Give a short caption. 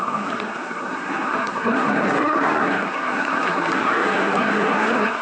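Dirt bike engine under load, revving up and easing off through the gears.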